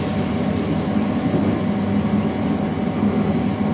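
Steady bubbling and hiss of a wok of curry-spiced water boiling on a gas burner, with no sharp knocks or scrapes.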